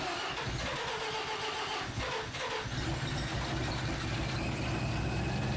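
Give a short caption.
Mazda RX-7's 13B rotary engine starting.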